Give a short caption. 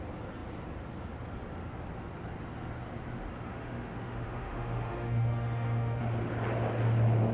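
Bombardier Dash 8 Q400 turboprop taking off, a steady propeller drone over general airport noise.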